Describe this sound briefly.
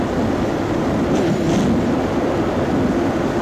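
Yamaha R15 V4's single-cylinder engine running flat out in sixth gear near its top speed, a steady engine note that holds without rising or falling, under heavy wind rush on the microphone.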